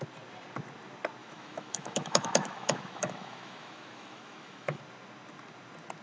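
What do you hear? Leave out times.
Computer keyboard keystrokes: faint scattered single key presses.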